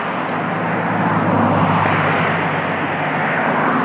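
Steady rush of turbulent, swirling stream water, with a low steady rumble beneath it.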